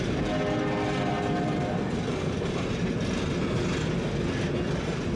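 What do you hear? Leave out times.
BNSF iron-ore cars rolling steadily past, their wheels clattering over the rails.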